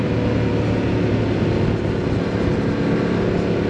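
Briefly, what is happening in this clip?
Yamaha MT-07 parallel-twin engine running at a fairly steady cruise on the move.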